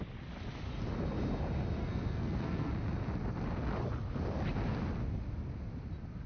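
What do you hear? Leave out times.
Wind rushing over the camera's microphone during paraglider flight.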